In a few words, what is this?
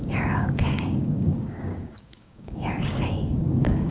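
whispering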